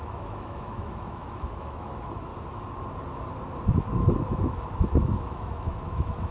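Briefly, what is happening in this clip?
Steady outdoor background noise.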